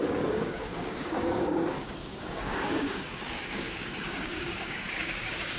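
Water from a hose spraying and splashing onto a mini tractor's bodywork and tyres: a steady gushing hiss, briefly broken about a third of half a second in.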